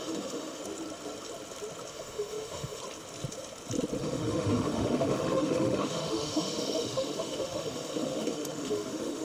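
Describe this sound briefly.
Scuba diver breathing through a regulator underwater.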